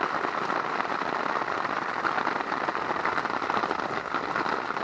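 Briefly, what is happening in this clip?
Heavy rain falling on a tarp shelter, heard from underneath it.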